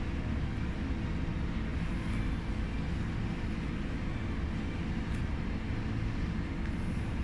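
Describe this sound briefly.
Steady low rumble with a constant low hum underneath, unchanging throughout, with a few faint ticks.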